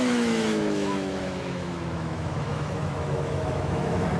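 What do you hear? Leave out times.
Classic cars and hot rods driving past one after another at low speed, engines running.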